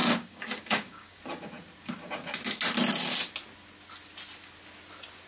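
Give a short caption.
Blue transport tape being peeled off a printer's plastic casing: several short tearing rips.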